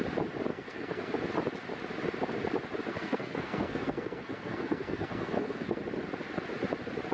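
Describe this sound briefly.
Mondial Turbo Pro-55 pedestal fan running on its highest speed, fitted with a six-blade Mallory Olimpo TS blade: a steady, loud rush of air blowing toward the microphone.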